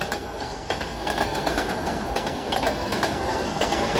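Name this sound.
freight train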